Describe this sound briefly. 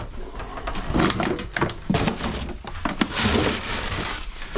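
Old wooden bed boards being handled and shifted among clutter: a busy run of wooden knocks, scrapes and clatters.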